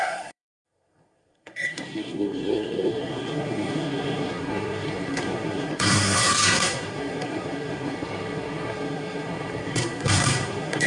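Samsung microwave oven beeping as its keypad is pressed, then running with a steady hum, with a louder noisy burst about halfway through and more noise and a beep near the end. Foil soaked in lighter fluid is heating inside until it catches fire.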